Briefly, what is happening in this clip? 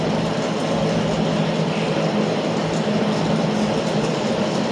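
A steady mechanical hum with a constant low drone that does not change.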